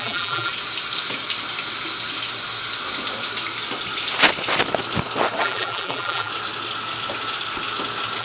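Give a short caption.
Bathroom tap running into the sink for rinsing a razor.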